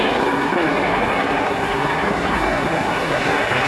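Class 66 diesel-electric locomotive approaching under power, its two-stroke V12 engine running steadily as it hauls a container freight train.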